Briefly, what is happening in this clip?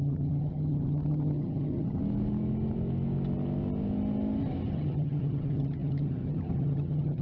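Version 5 Subaru Impreza WRX STI's turbocharged 2.0-litre flat-four engine under way, heard from inside the cabin. The revs climb and fall back several times as the car drives along.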